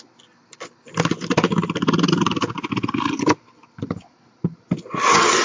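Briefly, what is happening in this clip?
A taped cardboard shipping case being opened and unpacked by hand: several bursts of scraping and rustling cardboard, with short clicks and knocks from handling in between.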